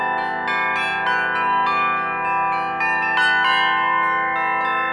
Андропова пр-т, строение, Москва, Россия - Russian instrument Bilo
Russian instrument "Bilo" (flat bells). The recording was made in the park "Kolomenskoye" on June 22, 2014.
Москва, ЦФО, РФ